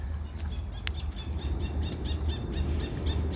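A small bird singing a quick run of short, high chirps, about four or five a second, over a steady low outdoor rumble and hiss.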